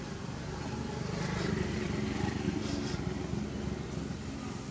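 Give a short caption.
Steady low outdoor rumble of road traffic.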